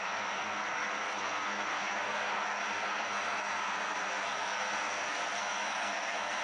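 Royal Australian Air Force C-130J Hercules turboprop engines running as it taxis, with six-bladed propellers turning. It is a loud, steady whine with a high tone above a low propeller drone.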